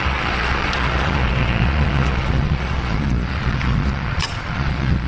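Steady rumble of wind buffeting the microphone, with one sharp click about four and a half seconds in.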